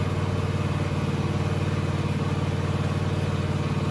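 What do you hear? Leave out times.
John Deere X580 garden tractor's Kawasaki V-twin engine being started.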